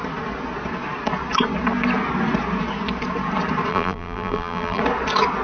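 Close-miked eating of soft chocolate off a metal spoon: wet mouth clicks and smacks, with a sharp click about a second in and another about five seconds in. A steady buzzing hum runs underneath.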